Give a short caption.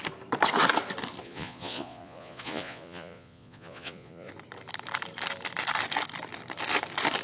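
A cardboard trading-card box is opened by hand and its plastic-wrapped pack is crinkled and torn open.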